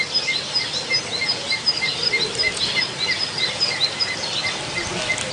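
Booted eagle chicks in the nest giving a steady run of short, high peeps, about three a second, as they beg while the adult feeds them.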